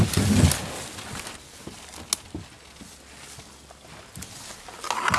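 Footsteps and handling noises on a marshy bank: a cluster of heavy thumps with rustling in the first second, a single sharp click a little past two seconds, and another burst of rustling and knocks about five seconds in.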